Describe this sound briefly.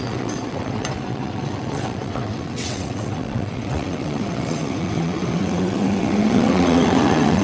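Diesel engine of a recycling truck idling steadily at close range, with a few short sharp sounds.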